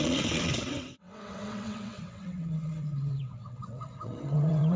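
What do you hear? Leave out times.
Rally car engine revving hard through the gears, its pitch climbing and dropping again and again with each gearchange.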